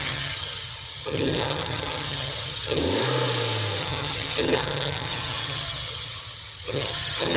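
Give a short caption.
Honda Civic FK7 engine, breathing through a newly fitted MST cold air intake with an open cone filter, starts and idles steadily.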